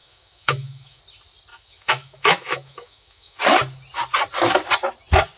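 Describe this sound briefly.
Irregular knocks, taps and clattering, some in quick runs and one longer scraping stretch, with a faint steady high-pitched tone behind them.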